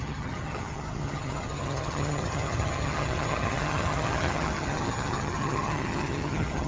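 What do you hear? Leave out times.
Iveco side-loading garbage truck collecting wheelie bins.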